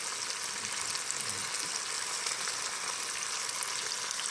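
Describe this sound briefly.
Seared oxtails sizzling steadily in hot fat.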